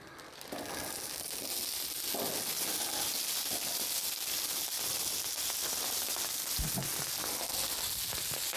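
Halved Brussels sprouts sizzling in bacon grease on a hot Blackstone flat-top griddle as they are poured on. The sizzle rises about half a second in and then holds steady, with a few sharp ticks.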